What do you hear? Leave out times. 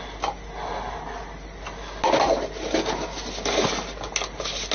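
Handling noises from craft supplies on a desk.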